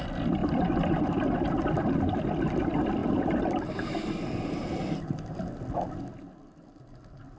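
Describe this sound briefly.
Scuba diver's regulator breathing heard through an underwater camera housing.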